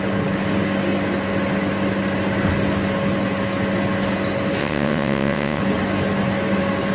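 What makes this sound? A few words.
appliance fan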